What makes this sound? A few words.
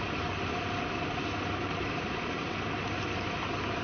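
ambient noise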